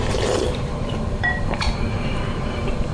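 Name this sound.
slurping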